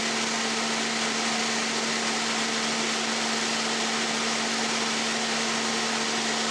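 Steady hiss with a constant low hum underneath, unchanging throughout; no distinct clicks or handling knocks stand out.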